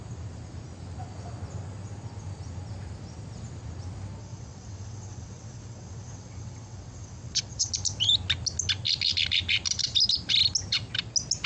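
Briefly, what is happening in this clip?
A kerak basi (reed warbler) singing.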